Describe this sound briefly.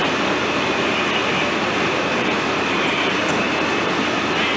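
Diesel engines of fire trucks running steadily.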